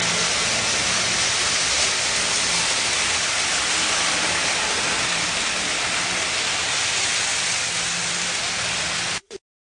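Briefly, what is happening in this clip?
Model trains running on the layout.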